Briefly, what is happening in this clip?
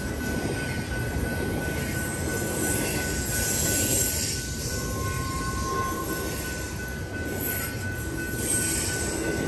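Double-stack intermodal freight train's container well cars rolling past: a steady rumble of steel wheels on the rails, with scattered high-pitched wheel squeals.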